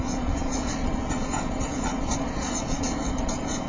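Marker pen writing a word on paper: a string of short strokes over a steady low hum.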